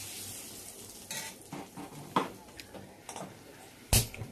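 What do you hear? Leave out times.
Steel ladle stirring and scraping ground spices through hot oil in an iron kadhai, with clinks of metal on metal and a light sizzle; the burner is off so the spices don't burn.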